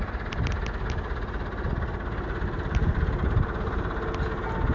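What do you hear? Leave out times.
Tractor engine running steadily while pulling a four-row garlic planter.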